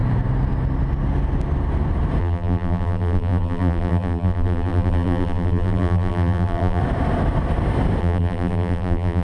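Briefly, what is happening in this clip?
Car engine accelerating.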